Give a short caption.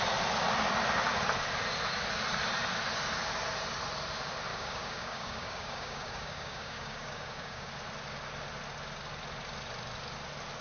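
Street traffic: a steady hum of passing cars.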